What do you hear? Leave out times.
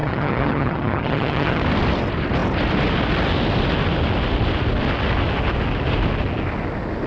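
Wind rushing over an action camera's microphone as a snowboard slides down a groomed piste, its base and edges scraping over the corduroy snow.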